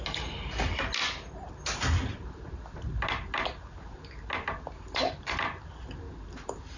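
Light clicks and knocks of a toddler's plastic spoon and plastic meal tray on the table while she eats, about ten scattered taps, the sharpest about a second in and a duller knock with a thump a second later.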